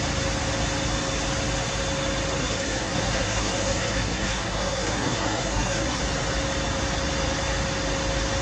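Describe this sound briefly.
Steady mechanical hum of a delivery truck idling in the street, with a constant tone.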